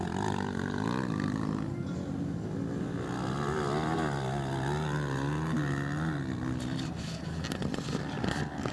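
230 cc motocross bike engine revving up and down as the rider works through the track's bends and bumps, its pitch rising and falling in waves. A few brief crackles come near the end.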